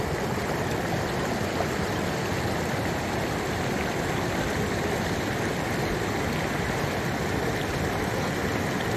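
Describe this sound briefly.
Shallow mountain stream running fast over rocks and stones.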